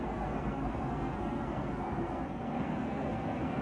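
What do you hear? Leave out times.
Steady jet-engine and airflow noise inside the cabin of a Boeing 757 in flight.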